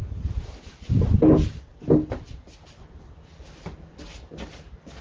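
A person getting up from a seat at a table: a heavy thump and rub of furniture about a second in, a smaller knock just after, then a few faint clicks.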